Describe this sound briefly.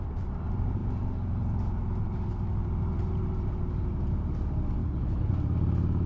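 Harley-Davidson V-twin engine running under way, heard from the rider's seat with wind rushing over the microphone.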